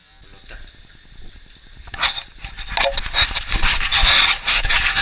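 Rubbing and scraping handling noise on a handheld action camera while its holder walks, with a sharp click about three seconds in.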